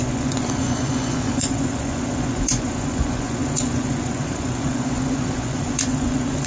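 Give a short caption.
About six faint, sharp clicks at irregular spacing from a lock pick working the pins inside an EVVA GPI pin-tumbler cylinder during single-pin picking, as the pins are probed for binding and setting.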